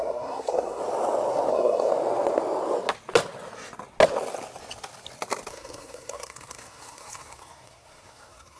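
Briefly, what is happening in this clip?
Skateboard on a concrete skatepark.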